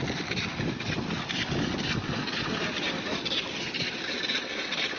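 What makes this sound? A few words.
machinery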